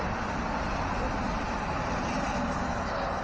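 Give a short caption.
Passenger train running past on the curved line, a steady rumble of the train on the track.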